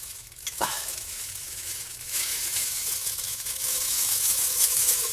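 Thin disposable plastic gloves crinkling and wet raw chicken pieces squishing as they are handled in a bowl: a rustling hiss that grows louder about two seconds in, with a short squeak about a second in.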